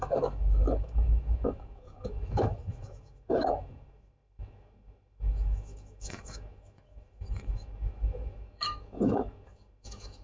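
A small brush scrubbing an aluminium motorcycle footrest bracket in a tub of soapy wash water, with wet splashes and a few louder sharp knocks or plops, the loudest about 2.5, 3.5 and 8.5 seconds in.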